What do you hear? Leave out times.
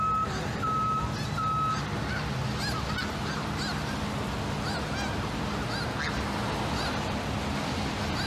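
A flock of snow geese honking here and there over a steady background hiss.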